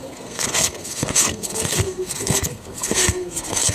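Freshly opened Magic: The Gathering trading cards being flipped through one by one in the hand, a few sharp card flicks between soft sliding rustles.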